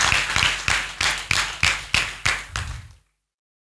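A crowd clapping in unison, about three sharp claps a second and slowing slightly, cut off abruptly about three seconds in, followed by dead silence.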